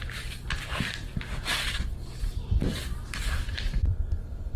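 A spoon scraping and working through stiff cookie dough in a plastic mixing bowl, with a few sharp knocks against the bowl, then dull bumping and handling noise.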